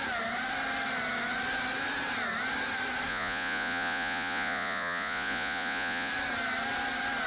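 GEPRC CineLog35 FPV cinewhoop's brushless motors and ducted propellers whining steadily, the pitch wavering up and down with throttle and dipping briefly twice, about two and five seconds in.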